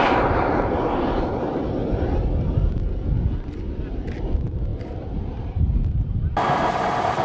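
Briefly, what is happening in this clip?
The small model jet turbine of an RC car running at full throttle.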